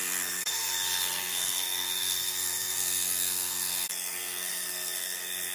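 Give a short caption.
Electric woodworking machine running with a steady motor hum and the hiss of wood being cut.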